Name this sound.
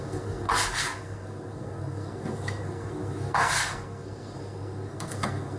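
metal spatula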